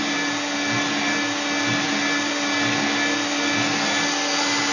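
Electric drive motor of a Bore Repair Systems EV3 portable boring bar running steadily, turning the bar as its tool bit machines a bore: an even whirring with one constant tone.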